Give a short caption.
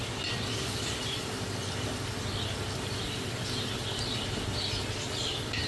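Oil sizzling with a steady hiss as food fries in a large aluminium pot, with a steel ladle clinking against the pot several times as it stirs.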